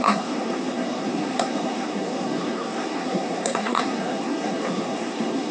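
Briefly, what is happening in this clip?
Sparse clicks of a computer mouse, some single and some in quick pairs or threes, over a faint steady hum.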